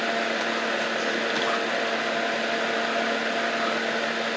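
Electric fan running in the room: a steady hum with an even whir of air.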